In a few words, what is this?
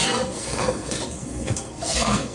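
breathing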